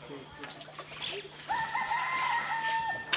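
A rooster crowing once: a single held call of about a second and a half, over a steady high hiss. A sharp click comes just after the crow ends.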